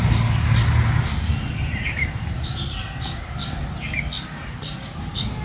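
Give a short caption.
Birds chirping in scattered short calls.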